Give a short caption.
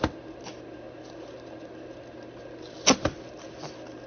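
A pet rabbit sneezing repeatedly: short, sharp sneezes, often two or three in quick succession.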